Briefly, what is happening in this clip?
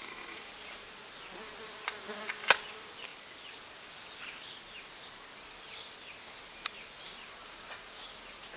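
Honeybees buzzing as they fly among hollyhock flowers, with short passes of buzzing now and then.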